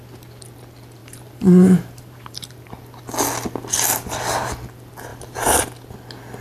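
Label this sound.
slurping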